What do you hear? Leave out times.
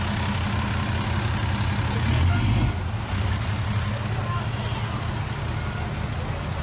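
Diesel engines of FDNY fire trucks running as the apparatus pulls away.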